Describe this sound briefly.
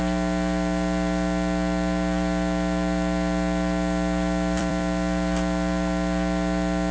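Steady electrical mains hum with a buzz of many overtones, unchanging throughout, with a few faint clicks.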